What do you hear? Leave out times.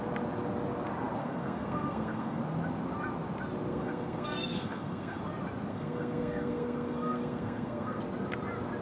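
Birds calling in the open.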